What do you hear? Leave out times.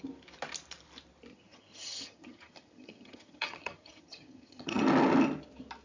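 Close-up chewing of kebab and rice, with scattered light clicks of spoon and fork on plates.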